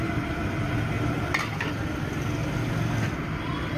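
Spinach moong dal pakodas deep-frying in a large iron kadhai, the oil sizzling steadily under a low traffic rumble. A single sharp metal clink comes about one and a half seconds in, typical of the perforated skimmer knocking the pan.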